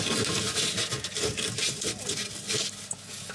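Scratching and rustling of a gloved hand working against the oven's metal cavity beside the element wires: an irregular run of small scrapes and clicks that eases off near the end.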